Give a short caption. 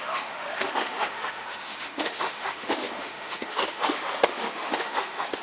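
Tennis rally on a clay court: repeated sharp pops of rackets striking the ball and the ball bouncing, at irregular intervals, with voices talking in the background and a steady low hum.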